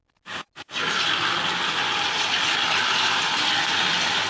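Potato batter stars shallow-frying in hot oil in a flat pan, giving a steady sizzle. It starts about a second in, after a moment of silence.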